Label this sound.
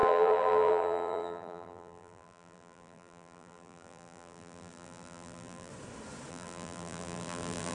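steam train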